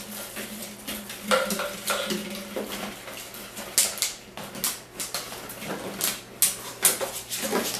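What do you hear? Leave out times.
Empty plastic water bottles clattering as puppies knock, push and mouth them about a cardboard tray, with many sharp, irregular knocks.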